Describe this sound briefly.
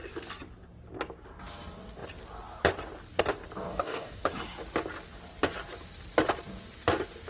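Sliced yellow onions sizzling in bacon grease on a hot steel flattop griddle.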